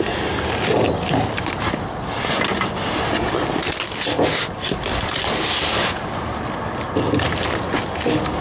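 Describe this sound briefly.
A hand tool digging into and lifting well-rotted horse manure from a wooden compost bay.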